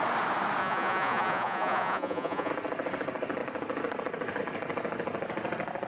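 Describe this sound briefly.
Steady traffic noise from the bridge roadway beneath the Brooklyn Bridge walkway.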